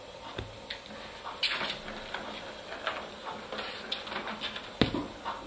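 Kittens pawing at and clambering over a plastic ring-shaped ball-track toy: irregular light clicks, knocks and rustles of paws on the plastic, with one louder thump about four and a half seconds in.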